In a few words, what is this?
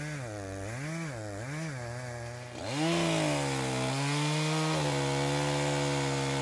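chainsaw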